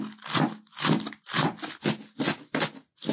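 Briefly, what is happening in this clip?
Kitchen knife chopping lettuce on a plastic cutting board.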